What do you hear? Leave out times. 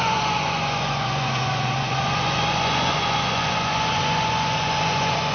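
Toyota Land Cruiser 40-series engine working under load as the four-by-four claws up a deep muddy rut, its note rising and falling slowly with the throttle.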